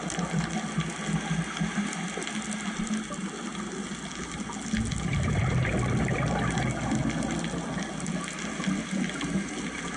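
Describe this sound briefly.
Scuba diver breathing through a regulator underwater.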